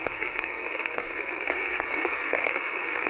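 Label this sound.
static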